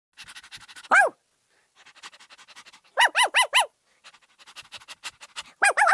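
Puppy yipping in high, short cries: one about half a second in, a quick run of four in the middle, and two falling yips near the end, with quick panting between them.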